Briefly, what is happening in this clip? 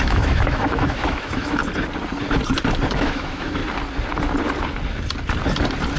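Mountain bike riding over rough singletrack.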